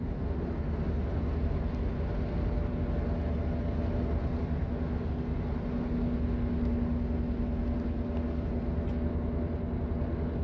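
Road noise of a moving car heard from inside: a steady low rumble of tyres and engine with a constant engine hum.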